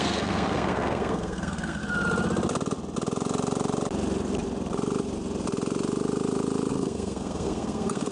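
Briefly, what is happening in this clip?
Small diesel engine of a homebuilt go-kart running under load and winding out.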